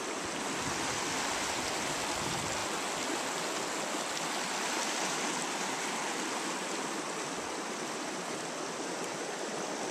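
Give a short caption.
Shallow river rushing over rocks in a riffle: a steady, even rush of moving water.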